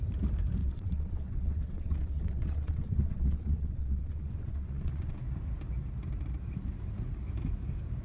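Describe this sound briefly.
Low, steady engine and tyre rumble heard from inside a vehicle's cabin as it drives along a bumpy dirt road, with occasional knocks and rattles from the bumps.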